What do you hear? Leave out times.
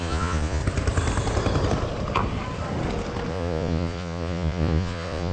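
Wind buffeting the microphone of a camera on a moving Cannondale Bad Boy bicycle, over rumbling tyre noise on a rough, broken road, with a few short clicks.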